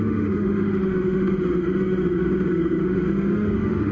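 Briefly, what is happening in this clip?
Brushless motors and propellers of a 6S FPV quadcopter, recorded by its onboard camera in flight.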